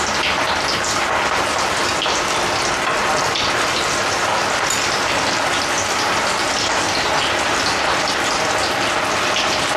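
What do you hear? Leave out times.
Cornflour-coated chickpeas deep-frying in hot oil in a wok: a steady sizzle with frequent sharp crackling pops as more spoonfuls are dropped in.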